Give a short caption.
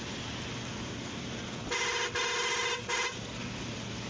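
A bus driving, its engine and road noise running steadily in the cabin, cut by loud horn blasts.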